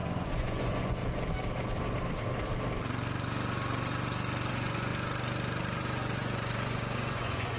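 Engine running steadily during a push start of a 360 sprint car, with a side-by-side pushing the car to fire it. The engine note shifts about a third of the way in and again near the end.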